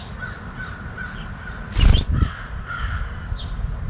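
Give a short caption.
House finches chirping: short high chirps repeated throughout, over a continuous low rumble.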